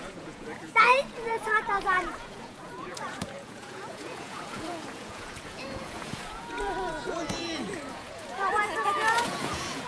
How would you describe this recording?
Zoom H4n, 90° - recorded late afternoon by Stechlinsee as people played in the lake